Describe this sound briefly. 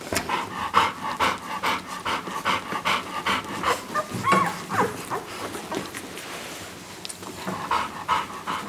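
Ten-day-old Labrador puppies nursing at their mother.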